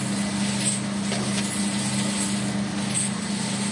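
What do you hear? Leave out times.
Eight-head ampoule filling machine running: a steady low mechanical hum with repeated sharp clicks from its mechanism.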